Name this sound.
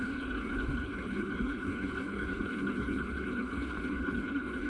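vehicle engine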